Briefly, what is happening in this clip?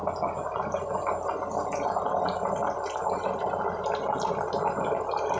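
Chicken biryani, basmati rice and chicken in spiced water, boiling well in an open pressure cooker: a steady stream of small bubbling pops and blips.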